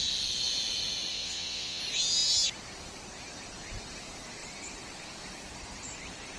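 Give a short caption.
Summer cicadas calling.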